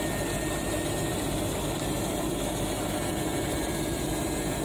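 Small electric motor of a battery-powered toy locomotive running steadily as the train rolls around plastic track, with a light click about two seconds in.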